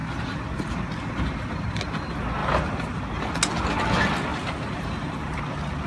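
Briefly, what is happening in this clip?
Parked vehicles' engines idling, a steady low hum, with a few faint clicks.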